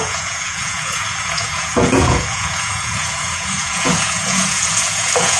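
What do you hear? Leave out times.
Chopped onions and bell peppers sizzling in hot oil in a frying pan over high heat, with a wooden spatula knocking and scraping against the pan.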